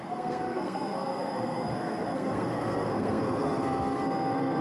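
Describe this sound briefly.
Škoda ForCity low-floor tram running slowly around a tight curve toward the listener and passing close by, its rumble growing steadily louder.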